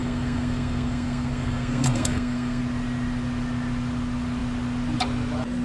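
Hand tools clicking against metal a few times, a close pair about two seconds in and another past five seconds, as the ABS module bracket nuts and brake line fittings are tightened. A steady hum runs underneath.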